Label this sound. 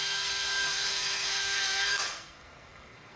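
cordless drill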